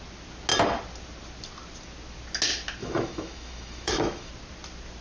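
Raw eggs being cracked one after another: three sharp taps about two seconds apart, with a few faint clicks of shell between.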